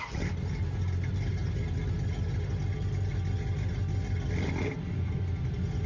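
1967 Pontiac GTO's 400 cubic-inch V8 running, heard from behind at the dual tailpipes: a deep, steady exhaust rumble with short revs about four and a half seconds in and again near the end.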